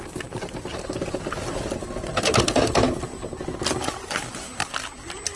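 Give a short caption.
Element RC Enduro Trailrunner 1/10-scale crawler creeping up a boulder, its electric motor and drivetrain giving a faint steady whine while the tyres scrabble and scrape over rock and dry leaves.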